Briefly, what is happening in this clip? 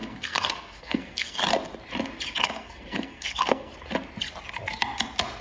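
Hard clear ice being bitten and chewed.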